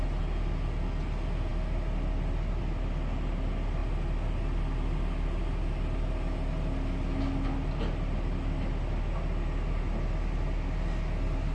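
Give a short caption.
Volvo EC950E crawler excavator's diesel engine and hydraulics working under load.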